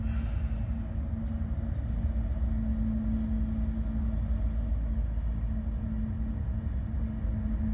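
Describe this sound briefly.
Diesel locomotives of a CSX freight train running, a steady engine drone over a heavy low rumble.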